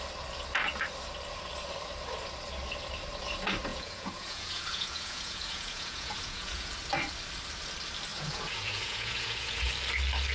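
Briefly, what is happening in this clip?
Food sizzling in a frying pan, with knocks and clinks of utensils and cookware.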